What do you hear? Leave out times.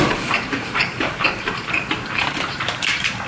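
A person chewing a mouthful of deep-fried battered corn dog, close to the microphone: irregular small clicks and smacks of the mouth, with a few slightly louder ones scattered through.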